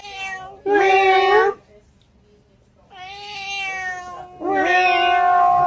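A domestic cat meowing four times. After the second call there is a pause of over a second, and the last meow is the longest and loudest, drawn out for nearly two seconds.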